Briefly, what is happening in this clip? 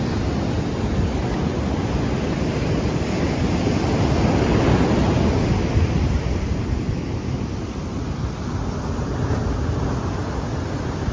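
Ocean surf breaking and washing up the sand, with wind on the microphone.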